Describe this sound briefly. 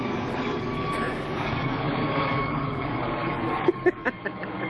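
A helicopter flying overhead: a steady drone.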